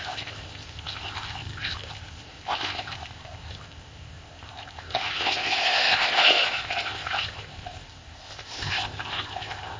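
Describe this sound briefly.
Shallow pond water sloshing and trickling as a person wades and works his hands through it.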